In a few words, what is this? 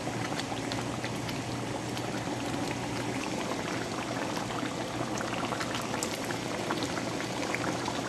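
simmering curry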